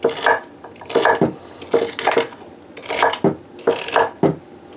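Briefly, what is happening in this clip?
Large kitchen knife chopping celery on a wooden butcher-block cutting board.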